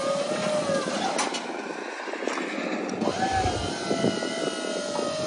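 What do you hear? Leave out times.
Terex TS30 scissor lift's electric hydraulic pump motor whining as the platform raises, with light rattling from the scissor arms. The pitch wavers.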